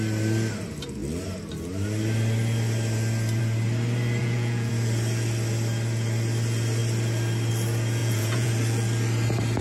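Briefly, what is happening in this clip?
Corded electric leaf blower-vacuum with a leaf-mulching cutter, its motor running with a steady hum.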